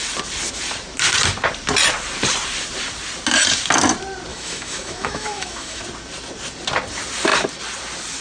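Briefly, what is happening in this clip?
Cloth rubbing and scrubbing across a kitchen countertop, with scattered knocks and scrapes of dishes and objects being moved.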